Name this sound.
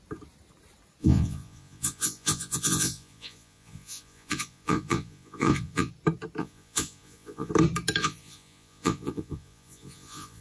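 carburetor parts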